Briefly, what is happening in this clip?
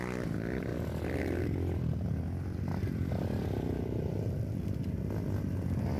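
A string of dirt bikes riding past one after another, engines revving, each one's note rising and falling in pitch as it goes by.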